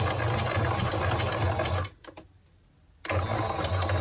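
Electric sewing machine stitching a box stitch across the thick, layered end of a bag strap: a fast run of needle strokes over a low motor hum that stops about two seconds in, pauses for about a second, then starts up again.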